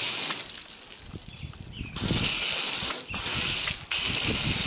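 Foam gun spraying soapy water onto a car's body: a steady hiss of spray with splatter on the paint. It fades away about a second in, comes back at full strength just after two seconds, and breaks off briefly near four seconds.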